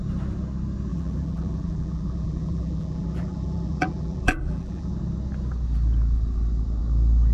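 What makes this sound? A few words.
hammer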